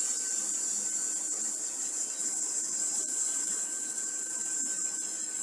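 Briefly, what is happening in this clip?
A woman's long, steady "sss" hiss breathed out through clenched teeth, a slow controlled exhale in a snake-breath exercise.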